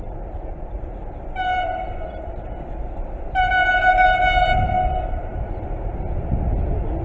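Horn of an approaching train sounded twice: a short blast about one and a half seconds in, then a longer one about two seconds later, each a single steady tone. A low rumble runs underneath.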